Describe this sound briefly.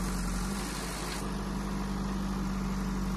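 JCB 3DX backhoe loader's diesel engine running at high revs while the backhoe digs.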